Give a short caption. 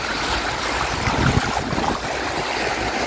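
Small sea waves washing and swirling over a rocky reef shore, a steady rushing wash with an irregular low rumble beneath it.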